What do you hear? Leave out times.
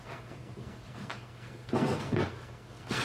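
Sharp knocks on the hard plastic shell of a BMW Z3 M sport seat as it is worked loose.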